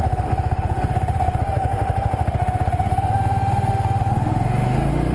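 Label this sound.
motorcycle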